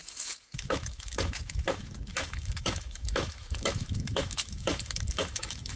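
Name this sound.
knocking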